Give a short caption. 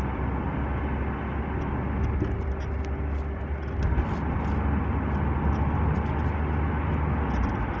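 Car driving along a paved road, heard from inside the cabin: a steady low rumble of engine and tyre noise with road hiss.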